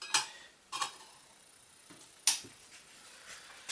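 Metal lid being set onto a small metal cooking pot: a few short, light metallic clinks spread over the few seconds as it is fitted around a thermometer probe.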